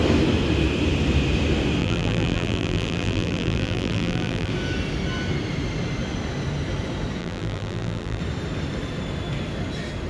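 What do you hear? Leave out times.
Metro train at the platform.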